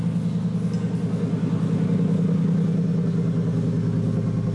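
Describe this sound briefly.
Mercedes-Benz SLR McLaren's supercharged V8 firing up and settling into a steady idle.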